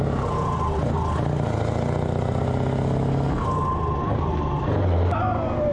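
Scania 580 V8 truck engine running steadily under load with its side exhaust pipe open, heard through the open cab window. Near the end a man's drawn-out vocal sound slides down in pitch.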